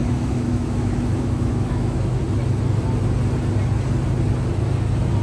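Uber Boat river bus on the Thames running, a steady low engine drone with an even rushing noise over it.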